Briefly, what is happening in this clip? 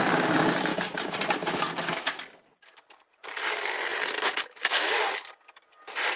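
The plastic carriage of an LK150 knitting machine being pushed back and forth across the needle bed, knitting rows.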